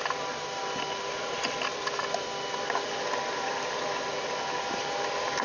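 Hand-cranked eggbeater drill boring a hole through a wooden board: a faint, steady whir of the turning gears and bit, with scattered light clicks and one sharper click near the end.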